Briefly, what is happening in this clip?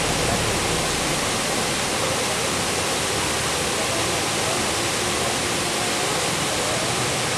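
Bald River Falls pouring down a steep rock face into its plunge pool: a steady, even rush of falling water that does not change.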